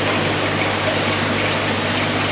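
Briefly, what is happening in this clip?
Aquarium water trickling and splashing steadily from the filter into the tank, with a low steady hum underneath.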